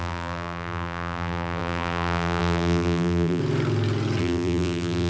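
A motor vehicle on the street passing close by: its engine hum builds from about two seconds in and stays loud to the end.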